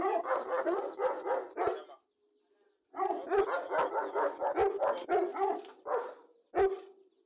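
Dogs barking in quick runs: a long volley of rapid barks, a brief pause, a second long volley, then a single bark near the end.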